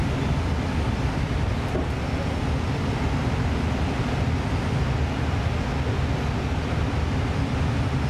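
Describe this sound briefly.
Diesel-hauled commuter train (EMD DM30AC locomotive with C3 bi-level coaches): a steady low engine drone with running rumble.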